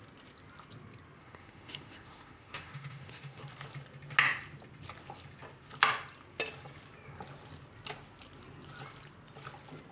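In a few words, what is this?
spoon stirring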